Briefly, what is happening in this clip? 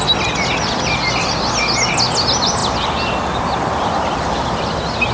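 Songbirds singing: phrase after phrase of quick, high chirps and trills, with only short gaps, over a steady hiss of outdoor background noise.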